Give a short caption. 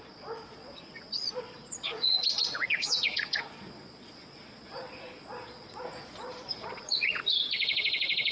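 Several wild birds calling and singing in woodland.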